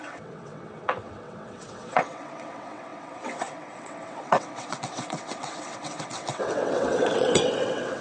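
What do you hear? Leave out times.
Ceramic and stainless steel bowls and utensils clinking and knocking on a table.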